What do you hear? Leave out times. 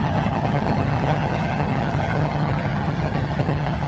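A passenger train passing at speed behind an electric locomotive: its rumble swells as it approaches.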